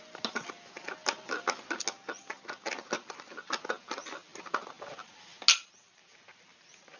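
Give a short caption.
Small plastic jar of shrimp-feed pellets being worked open by hand: a quick run of plastic clicks and crackles.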